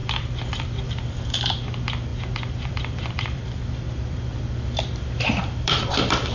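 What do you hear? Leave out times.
Handling noise of craft work: light clicks and taps of a plastic shaker dome and a cordless hot glue gun being worked over a cutting mat.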